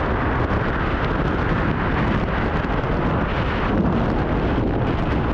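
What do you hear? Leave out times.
Freefall wind rushing over a skydiving camera's microphone: a loud, steady rush of air with no letup.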